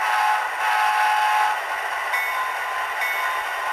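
Soundtraxx Tsunami sound decoder in an HO-scale E8 model locomotive playing its five-chime air horn through tiny speakers: a short blast, then a longer one. A little over two seconds in, the locomotive bell starts ringing about once a second.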